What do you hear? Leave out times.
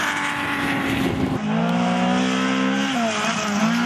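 Rally cars passing at speed on a gravel stage, engines held high and dipping briefly at gear changes several times, over the steady hiss of tyres on loose gravel.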